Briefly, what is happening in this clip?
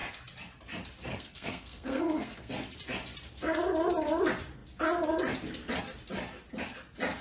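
Small white fluffy dog standing up at a glass door and crying out in a long string of pitched calls, some short, some drawn out, their pitch rising and falling.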